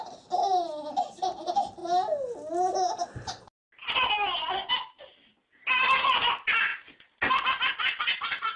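Baby laughing hard: squealing, pitch-sliding laughter first, then repeated bouts of rapid belly laughter broken by short silences about three and a half, five, and six and a half seconds in.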